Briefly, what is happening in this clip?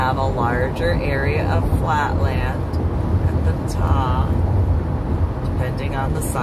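A woman talking inside a moving car, over the steady low rumble of road noise in the cabin.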